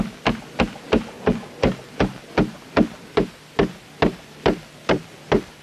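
A regular series of sharp, short knocks. They start at about three a second and slow steadily to a little over two a second, each about equally loud.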